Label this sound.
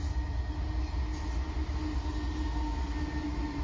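freight train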